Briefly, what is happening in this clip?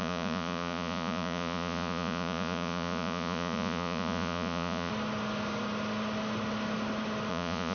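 Diesel engine of heavy road-paving equipment running steadily at a constant speed, with a steady hum.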